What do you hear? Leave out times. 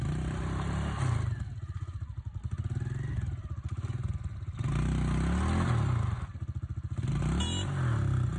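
Honda CRF125 dirt bike's single-cylinder four-stroke engine revving up and down under load as the bike is worked up a rocky slope, the throttle rolled off briefly several times.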